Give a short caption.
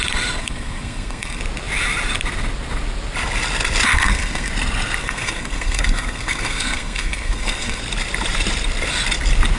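Water lapping and splashing at the side of a plastic kayak as a hooked striped bass is brought alongside, with scattered short knocks.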